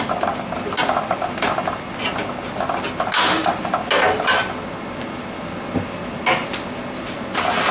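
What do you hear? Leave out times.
Screwdriver banging on the thin sheet-metal I/O shield at the back of a steel PC case to knock it out.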